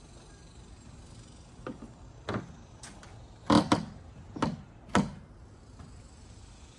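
A handful of short, sharp knocks or thumps at irregular spacing, the loudest two in quick succession near the middle, over faint outdoor background.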